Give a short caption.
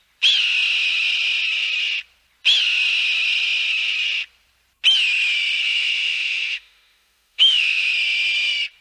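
Eagle calling.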